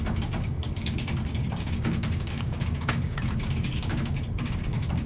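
Light, irregular clicking and rustling of plastic as a trading card is slid into a soft penny sleeve and then a rigid top loader, over a steady low hum.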